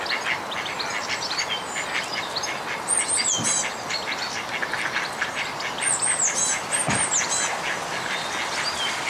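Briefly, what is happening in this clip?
Birds calling.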